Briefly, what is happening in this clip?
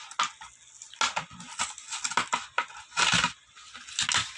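A die-cast toy car's cardboard-and-plastic blister pack is torn open by hand.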